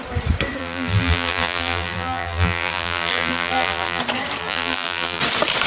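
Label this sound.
sugarcane leaves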